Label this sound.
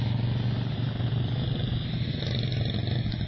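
lawn mower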